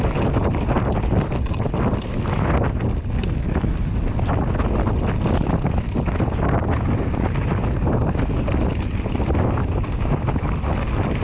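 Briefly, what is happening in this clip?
Wind buffeting the microphone over tyres crunching on loose rock and gravel and the rattle of a Giant Stance 29 2 mountain bike riding down a rocky trail.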